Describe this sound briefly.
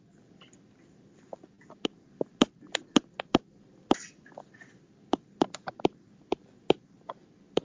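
Stylus tip tapping and ticking on an iPad's glass screen while numbers are handwritten.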